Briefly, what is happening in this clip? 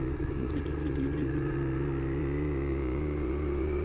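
A 2006 Suzuki SV650's 645 cc V-twin engine pulling under acceleration, its revs climbing steadily through the gear.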